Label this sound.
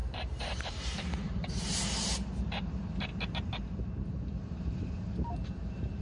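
diesel locomotive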